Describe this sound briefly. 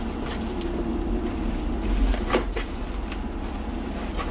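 A silicone mold being peeled off a hollow white chocolate tooth with gloved hands: a few sharp clicks and soft rustles over a steady low background hum.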